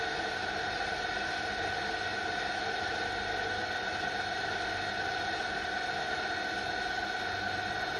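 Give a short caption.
Bench mill-drill running steadily with several steady tones as a long 4 mm drill is fed slowly down into a cast iron block.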